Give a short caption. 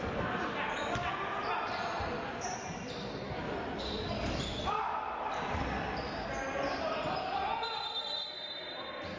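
Basketball game in a gym: a ball bouncing on a wooden court with repeated sharp impacts, under steady echoing voices of players and spectators in the hall.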